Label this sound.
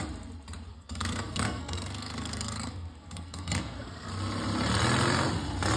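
motorcycle engine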